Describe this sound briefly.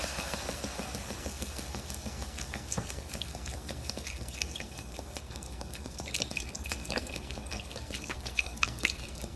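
Water poured from a plastic bottle into a pot of sautéed diced pork and vegetables, trickling and splashing onto the food with many small irregular drips.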